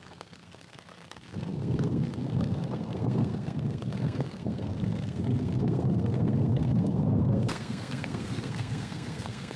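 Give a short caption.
Heavy rain falling steadily.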